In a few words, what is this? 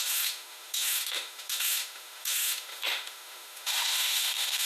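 grating yam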